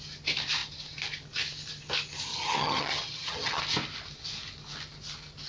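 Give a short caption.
A deck of tarot cards being shuffled by hand: a faint, irregular run of soft flicks and taps as the cards slide and knock together.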